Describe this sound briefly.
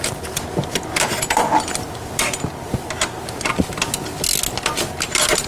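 Ratchet wrench clicking in short, irregular bursts as it is swung back and forth, loosening the fuel injector hard-line nuts on a Mercedes five-cylinder diesel.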